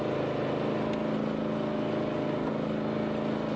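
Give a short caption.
BCS 740 two-wheel tractor, powered by a Honda GX390 single-cylinder petrol engine, running steadily while driving a flail mower through tall grass.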